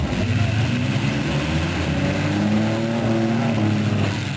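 Demolition derby car engines revving hard under load as the cars shove against each other, the engine note climbing and then holding high.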